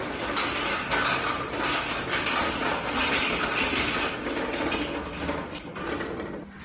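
Small stainless-steel trolley on caster wheels pushed across a tiled floor, its wheels and the machine it carries rattling and clattering continuously; the noise drops off about six seconds in as the trolley comes to rest.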